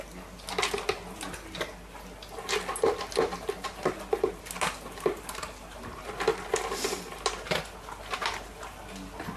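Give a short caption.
German Shepherd eating dry kibble from a green plastic spiked slow-feeder.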